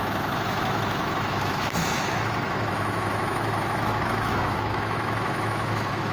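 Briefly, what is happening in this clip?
An engine running steadily: a low hum under an even hiss.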